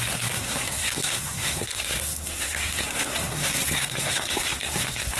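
Young goats and lambs tearing off and chewing mouthfuls of grass close to the microphone: dense, irregular crunching, rustling and ripping of grass blades, with a steady low hum underneath.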